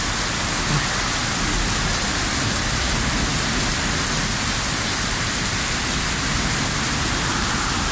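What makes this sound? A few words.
rain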